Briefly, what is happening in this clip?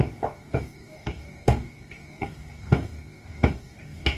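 Rolling pin knocking on the counter as roti dough is rolled out thin.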